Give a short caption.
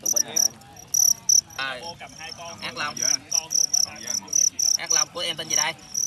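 Male fighting crickets chirping: short, high-pitched chirps in quick, irregular runs.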